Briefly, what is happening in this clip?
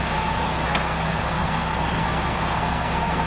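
An engine running steadily at a constant speed.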